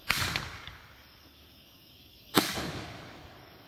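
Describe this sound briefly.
Kripton Fireworks 'King of the Jungle' 2-inch, 500-gram firework cake firing shells one at a time.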